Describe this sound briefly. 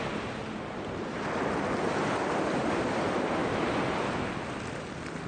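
Small Mediterranean waves washing onto the shore.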